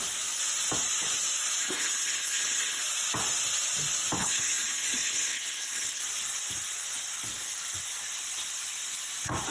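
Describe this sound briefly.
Bacon sizzling in oil in a pot, a steady high hiss.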